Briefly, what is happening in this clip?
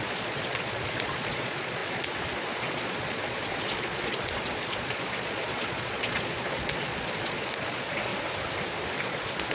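Wood campfire burning with irregular sharp crackles and pops over a steady hiss of falling rain.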